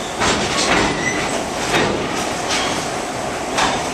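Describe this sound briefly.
Passenger train rolling along, heard from an open-air coach: a steady rumble with irregular clicks and clacks of the wheels over rail joints.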